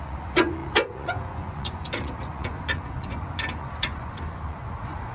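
Metallic clicks and clinks of hand tools and parts being handled on a coilover strut, two louder ringing clinks about half a second and a second in, over a steady low rumble.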